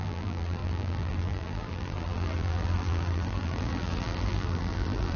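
City street traffic on wet roads: a steady low engine rumble under an even hiss of tyres on wet pavement as a box truck and a car cross the intersection. The rumble eases a little about four and a half seconds in.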